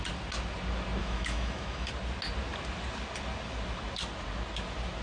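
Light eating sounds: about seven or eight sharp, irregularly spaced clicks as a metal teaspoon digs into a halved golden kiwi.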